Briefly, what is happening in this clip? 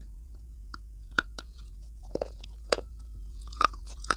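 Close-miked bites and crunchy chewing of a hard, pale bar, heard as clusters of sharp cracks and crunches with quieter stretches between, over a steady low hum.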